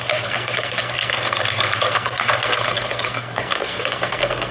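Cake batter of eggs, sugar and oil being beaten by hand in a bowl: a utensil clicking rapidly against the bowl, several strokes a second, with a steady low hum underneath.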